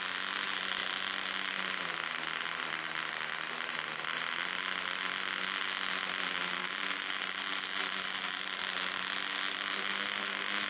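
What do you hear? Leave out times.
PAW 55 model diesel engine, a 0.55 cc two-stroke, running flat out on a bench during break-in with a steady high-pitched buzz.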